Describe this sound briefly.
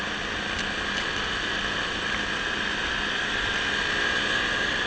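Small Honda scooter's engine running steadily at cruising speed, heard from the handlebars over wind and road noise.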